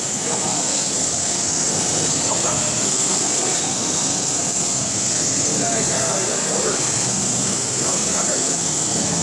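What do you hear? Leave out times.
Steady running noise of a multi-layer mesh-belt dryer, with a constant high hiss, over indistinct voices.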